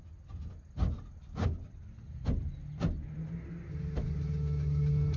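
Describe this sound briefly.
Thick Coosa board transom panel knocking against the aluminum jon boat's transom frame as it is worked down into a snug slot.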